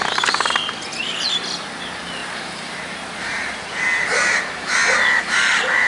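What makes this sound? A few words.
crow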